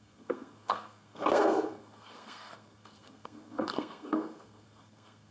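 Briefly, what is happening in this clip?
Handling noise: short knocks, rubs and rustles as hands move a smartphone and its cardboard box on a tabletop.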